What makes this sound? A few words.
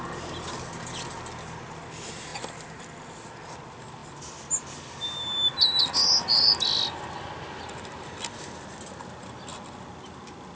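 songbird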